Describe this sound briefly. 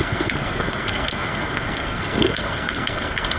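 Underwater reef ambience: a continual irregular crackle of sharp clicks.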